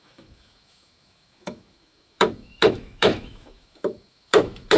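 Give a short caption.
Repeated hard strikes on wood.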